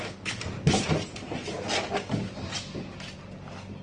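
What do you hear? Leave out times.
Shih Tzu puppies play-fighting and pawing at a hand in a plastic playpen: a busy run of short scratches, scrabbling claws and knocks against the plastic, with small puppy sounds now and then.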